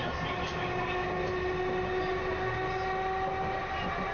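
Chikuho Electric Railroad 3000 series train heard from the driver's cab: a steady motor whine that slowly rises in pitch as the train gathers speed over a running rumble, with a couple of wheel clicks over rail joints in the first second or so.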